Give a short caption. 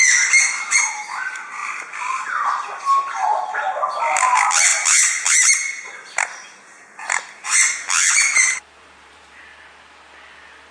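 Sun conures screeching.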